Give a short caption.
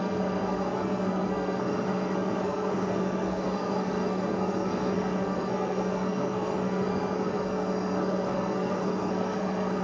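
Steady drone of a Bombardier CRJ200's General Electric CF34 turbofan engines at taxi power, heard inside the cabin: an even rush with a constant low hum that neither rises nor falls.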